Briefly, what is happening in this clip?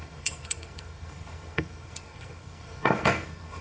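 Small metal carburetor parts and hand tools clinking and knocking on a workbench during reassembly.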